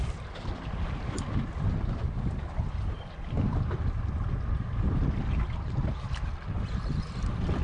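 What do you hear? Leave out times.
Wind buffeting the microphone over water moving against a small boat's hull, with a few faint clicks.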